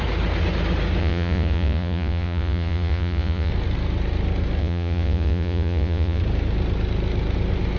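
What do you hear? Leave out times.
DAF 85.400 ATI truck's six-cylinder turbo diesel idling steadily.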